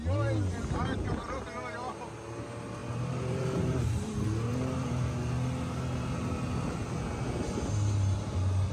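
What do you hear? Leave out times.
Can-Am Maverick 1000 side-by-side driven hard across soft sand dunes, its engine pitch rising and falling as the throttle is worked.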